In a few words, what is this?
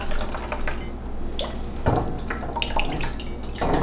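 dripping liquid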